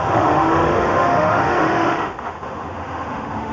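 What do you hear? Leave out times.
Drag racing cars' engines running loud at the starting line and revving up, with rising pitch sweeps as cars accelerate away down the strip. The sound breaks off abruptly a few times.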